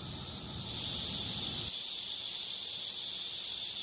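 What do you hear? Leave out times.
Cicadas buzzing in a steady, high-pitched chorus.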